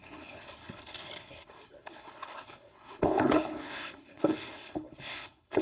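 Old staples being pried out of a wooden footstool frame with a hand tool: scraping and sharp metallic clicks, the loudest cluster a little after three seconds in, then single clicks about once a second.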